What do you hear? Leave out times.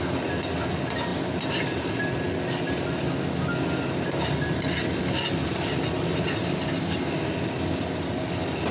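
Onion-and-spice masala sizzling in a kadai while a perforated steel spoon stirs and scrapes it.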